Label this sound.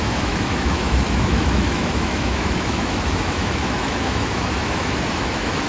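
rain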